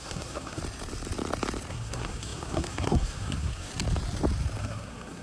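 Footfalls on bare lake ice: sharp, irregular clicks and taps of a dog's claws and paws striking the ice, over a low rumble of wind on the microphone.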